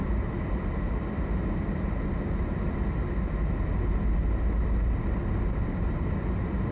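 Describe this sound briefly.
A car's steady low rumble of engine and tyres on a wet road, heard from inside the cabin.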